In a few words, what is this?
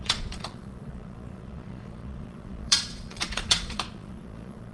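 rifle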